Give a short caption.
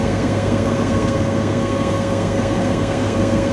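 Steady engine drone of a military aircraft heard inside its cabin: a constant low hum with several steady higher tones over a rushing noise.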